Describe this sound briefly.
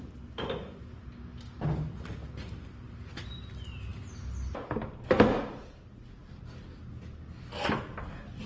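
Scattered knocks and clunks of a stump grinder's tire and rim being handled and set onto a tire changer's spindle.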